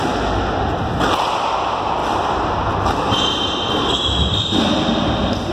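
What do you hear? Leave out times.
Squash rally: the ball is struck by rackets and knocks off the court walls, giving short thuds over a steady background noise with voices.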